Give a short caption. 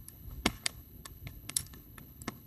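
A smoky wood fire of split logs just catching, crackling with irregular sharp pops of differing loudness over a steady low rumble.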